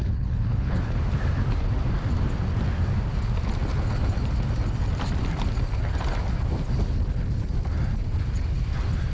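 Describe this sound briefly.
Wind buffeting the microphone during a fast mountain-bike descent, with tyres running over dirt and the bike rattling and knocking over rough ground.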